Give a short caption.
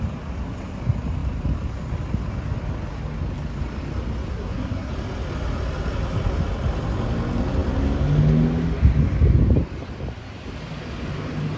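Street traffic.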